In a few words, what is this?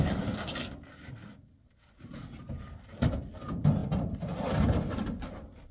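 scraping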